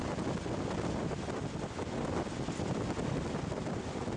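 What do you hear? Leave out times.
1971 Porsche 911T's air-cooled flat-six engine running hard at racing speed, heard from inside the cabin with heavy wind noise.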